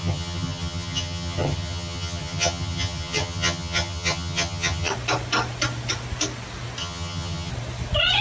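A cat's paws and claws tapping against window glass: a run of faint quick clicks, about four a second, over a faint low hum. Near the end comes a short wavering cat cry, then the sound cuts off abruptly and a louder rushing noise begins.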